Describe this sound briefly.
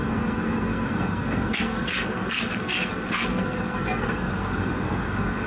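Kitchen room hum.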